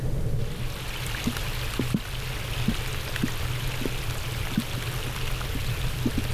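Light rain falling on a lake: a soft steady hiss of drops on the water, with separate drops plinking here and there. A low steady rumble runs underneath.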